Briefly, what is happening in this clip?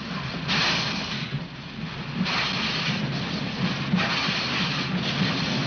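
A steam locomotive, SNCF class 230 B, venting steam in a loud steady hiss from its cylinder cocks.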